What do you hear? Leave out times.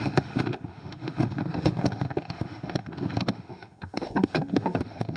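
Irregular scraping, clicking and knocking of metal parts as a Honda 8 hp kicker outboard is swung over to the right, its steel steering rod linkage moving with it.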